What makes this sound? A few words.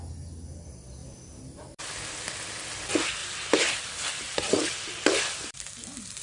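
frying food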